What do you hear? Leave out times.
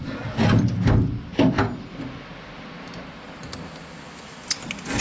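Irregular clunks and scrapes of metal parts being worked by hand on the finger-wheel shaft of a New Idea 323 corn picker's husking bed. They come in short clusters.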